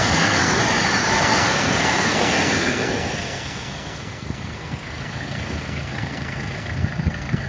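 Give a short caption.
Electric multiple unit (ED78, a Newag Impuls) passing on the main line.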